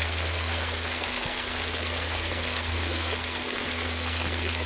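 Small waterfall splashing over rock: a steady rush and patter of falling water, with a low steady hum underneath.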